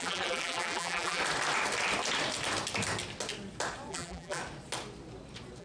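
Audience applause: many people clapping at once, thinning to a few scattered single claps about three and a half to four and a half seconds in before dying away.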